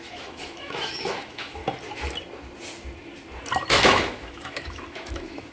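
Drink poured from a plastic bottle into a glass tumbler, the splashing of the liquid loudest about four seconds in, among a few small knocks.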